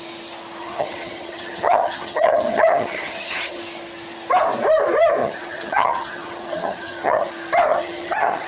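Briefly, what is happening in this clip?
Vacuum cleaner running with a steady hum while an Alaskan Malamute vocalizes at it in repeated short bursts.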